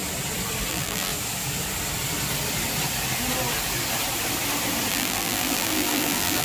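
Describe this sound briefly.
Water pouring down a small man-made garden waterfall into a pool: a steady rushing splash that grows slowly louder.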